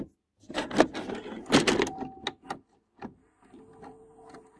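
A VHS cassette pushed into a video cassette recorder: loud plastic clacks and rattles as it goes through the slot, then the loading mechanism runs with a faint motor whir and a string of small clicks.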